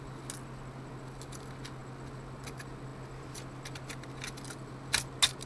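Small metallic clicks and taps as a laptop's copper heat-pipe CPU cooler with metal screw brackets is worked down into its seat over the processor, with two sharper clicks about five seconds in. A steady low hum runs underneath.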